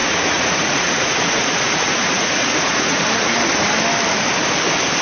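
Shallow, rocky river rushing steadily over boulders in small rapids.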